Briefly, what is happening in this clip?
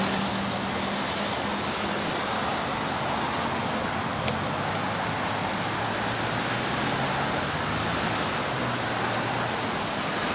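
Road traffic going by: a steady hum of passing vehicles.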